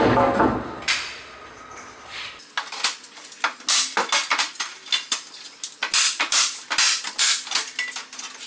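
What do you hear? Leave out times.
Metal drywall corner bead being fixed to an outside corner.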